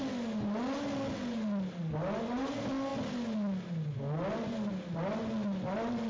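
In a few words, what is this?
car engine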